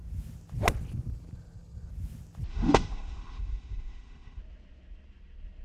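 A golf iron striking a ball on a full swing: one sharp crack about three seconds in, the loudest sound, preceded by a fainter sharp click about a second in.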